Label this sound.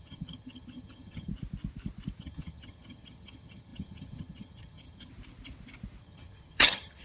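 clay scraping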